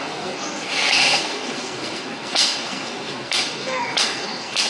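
Four sharp clicks or snaps, spaced a little under a second apart, over a steady outdoor hiss that swells briefly about a second in. A faint short high squeak falls in pitch between the second and third click.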